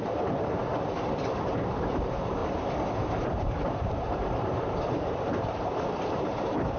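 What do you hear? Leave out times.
Narrow-gauge steam train running, heard from the carriage: a loud steady rumble with clickety-clack of the wheels over the rail joints.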